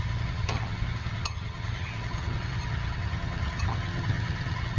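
Genie GTH-5519 telehandler's diesel engine running steadily at low revs, with a few sharp metallic clicks.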